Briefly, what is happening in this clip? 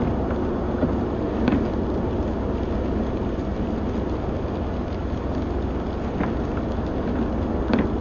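Steady in-cabin road noise of a Ford Crown Victoria driving on wet pavement in the rain: tyre hiss and running noise.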